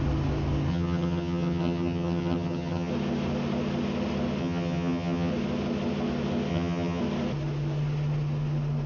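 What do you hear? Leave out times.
426 Hemi V8 running on an engine dyno at a steady fast idle of about 2,100 rpm while it warms up. Its tone and level change suddenly a few times.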